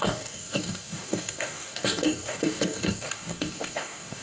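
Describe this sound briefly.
Briggs & Stratton 18.5 HP Intek OHV cylinder head being set by hand onto the engine block and head gasket: scattered metal clinks and knocks of parts being handled.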